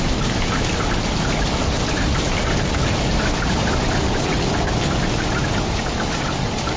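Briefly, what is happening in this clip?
Rain falling steadily on a water surface: a dense, even patter of drops splashing.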